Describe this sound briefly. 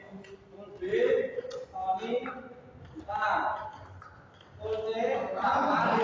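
Voices talking in a hall, with the light clicks of a table tennis ball on paddle and table.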